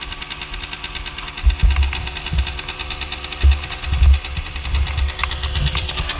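A Malossi 172-kitted Gilera Runner's single-cylinder two-stroke engine idling with a fast, even pulse. Several low thuds from the camera being handled sound over it.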